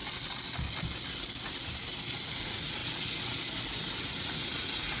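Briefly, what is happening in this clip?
Battery-powered GeoTrax toy car's motor and gears running as it drives along the plastic track: a steady hissing whir.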